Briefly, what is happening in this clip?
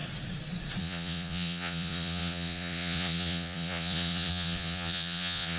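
Diesel railcar running as it approaches slowly along a track, with a steady low rumble.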